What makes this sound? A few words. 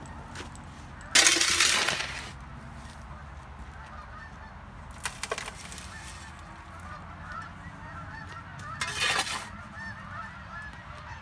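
dirt pouring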